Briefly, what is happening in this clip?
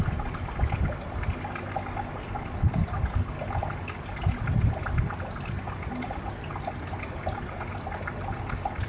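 Water trickling and splashing steadily, with a few low thumps here and there.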